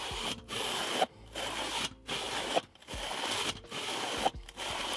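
Weber kettle grill's ash-cleaning blades swept back and forth across the bottom of the bowl by the vent lever, scraping through the ash. There are about six strokes with short pauses between them, pushing the old ash down through the vents.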